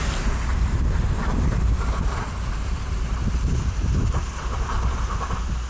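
MAZ-105 articulated city bus pulling away from the stop, its diesel engine giving a low rumble that surges unevenly as it drives off.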